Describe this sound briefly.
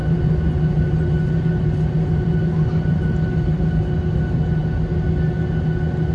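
Boeing 737-800 engines heard from inside the cabin while the airliner taxis: a steady loud hum with a low droning tone.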